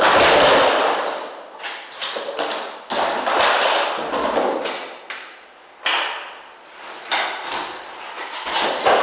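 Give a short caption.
A series of loud thumps and knocks, about six of them, each trailing off in a long echo off hard walls.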